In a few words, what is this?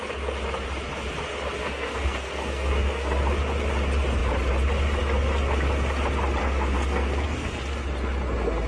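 bulldozer engine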